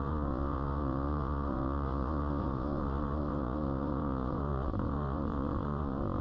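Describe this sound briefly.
Onboard sound of a Yamaha TT-R dirt bike's single-cylinder four-stroke engine running under changing throttle.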